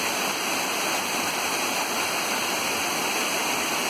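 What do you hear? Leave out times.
Small waterfall of many thin streams spilling over a rocky step and splashing onto rocks and into a shallow pool: a steady rush of falling water, more hiss and splash than deep rumble.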